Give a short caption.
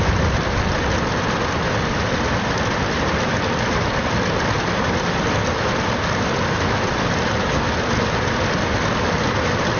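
Steady heavy rain falling on a street and nearby surfaces.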